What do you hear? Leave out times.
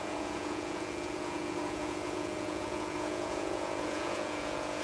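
Motor-driven silage machinery running with a steady hum.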